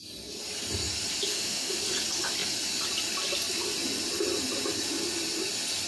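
Tap water running steadily into a sink. It starts a moment in and holds an even hiss.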